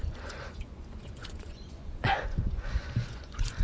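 A taped crab-hook pole and an arm probing a mud crab burrow, with scattered scraping and squelching in wet mud over a steady low rumble of the body-mounted camera rubbing and shifting.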